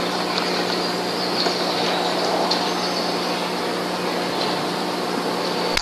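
A single sharp shot from a sub-12 ft-lb Weihrauch HW100 .177 pre-charged air rifle about five and a half seconds in, followed by a brief noisy rush. Before the shot there is only a faint steady background.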